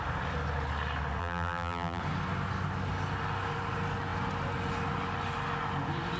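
A John Deere farm tractor's diesel engine running hard and steadily under heavy load as it drags a tractor-pulling sled. A thin steady whine joins in about two seconds in.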